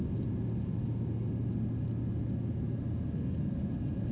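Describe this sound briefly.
Cabin noise of an Embraer 145 regional jet climbing after takeoff: a steady low rumble from its rear-mounted Rolls-Royce AE 3007 turbofans and the rushing air, with a faint steady whine above it.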